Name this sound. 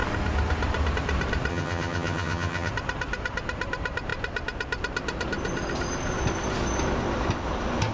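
crossing signal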